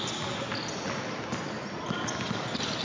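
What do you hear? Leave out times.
Several basketballs dribbling on a hardwood gym floor in many overlapping bounces, with short high squeaks of sneakers as players cut, echoing in a large gym hall. Voices are heard in the background.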